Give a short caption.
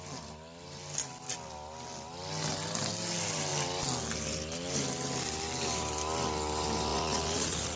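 Mitsubishi TL33 two-stroke brush cutter running and cutting grass with serrated nylon trimmer line. The engine pitch rises and falls repeatedly as the line bites into the grass and frees up again.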